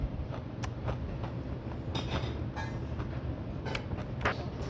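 Eating sounds: chewing, with a few sharp clicks of a spoon against a rice-cooker pot, over a low steady hum.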